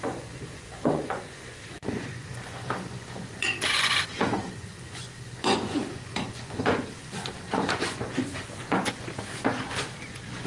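Metal spoons and forks clinking and scraping on ceramic plates as food is served and eaten: irregular clinks, with one longer scrape about three and a half seconds in.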